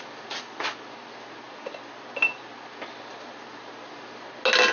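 A glass canning jar being handled and set down on a cloth-covered table: a few faint clicks and light knocks, one small clink about halfway through, then a short, louder clatter near the end.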